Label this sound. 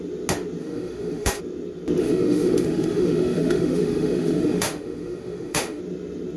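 hammer on anvil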